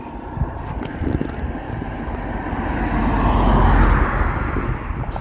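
A vehicle passing on the road, its rushing noise swelling to a peak about three and a half seconds in and then fading away, with wind buffeting the microphone.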